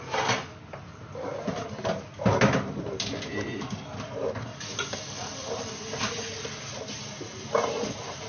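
Stainless steel pot handled and knocked on a kitchen counter, with the sharpest knock about two and a half seconds in. A steady hiss starts about halfway, with faint voices behind.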